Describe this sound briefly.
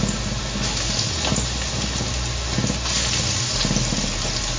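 Breadcrumb-coated chicken meatballs sizzling and crackling in shallow hot oil in a nonstick wok, with a few light knocks as balls are set into the pan.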